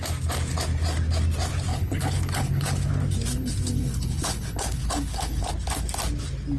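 Knife scraping and cutting the hard scales and skin off a stiff sun-dried, salted fish: a rapid, irregular run of dry clicks and scrapes, over a low steady hum.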